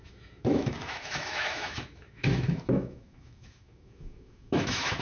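Unpacking sounds as a soundbar in a felt sleeve is lifted out of its cardboard box and laid down: a sharp knock about a second in, two more knocks a couple of seconds later, and rustling of the box and packaging near the end.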